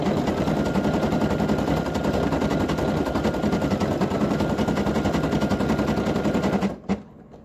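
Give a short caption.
Brother PE800 embroidery machine stitching: a few clicks.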